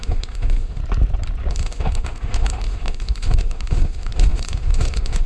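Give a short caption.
Strong, gusty snowstorm wind buffeting the microphone, a loud low rumble that rises and falls with each gust.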